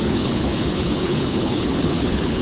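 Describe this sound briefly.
Steady, unchanging roar of jet engines and rushing air heard inside the cockpit of a Blue Angels F/A-18 in flight, deepest in the low range with a faint steady hum.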